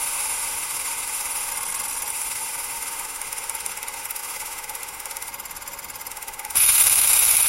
contact micd barbed wire fence - made during KODAMA residency - september 2009
france